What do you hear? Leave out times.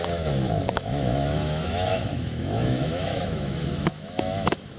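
KTM two-stroke enduro motorcycle engine revving up and down hard under load on a steep, muddy climb.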